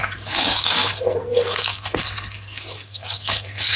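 Irregular crunching and rustling of dry leaf litter and soil being disturbed close to the microphone, with a few sharp clicks.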